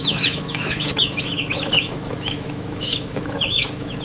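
A brooder full of baby chicks peeping: a scatter of short, high chirps, several a second, some overlapping.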